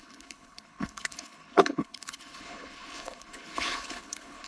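Rustling and small snaps of shrub branches and footsteps on the slope while wild berries are picked by hand, with a single sharp click a little under two seconds in.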